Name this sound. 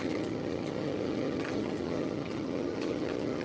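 appliance hum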